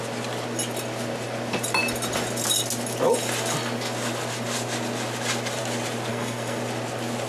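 A few faint clinks and taps over a steady low hum, with one short falling squeak a little before three and a half seconds in.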